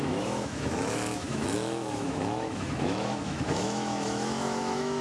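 ATV engine revving up and down again and again under load as it pushes through deep muddy water, then holding a steadier, higher pitch near the end.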